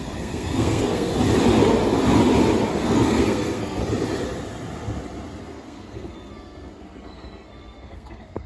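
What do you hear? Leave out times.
JR Shikoku 8000 series 'Shiokaze' limited express electric train running through the station without stopping.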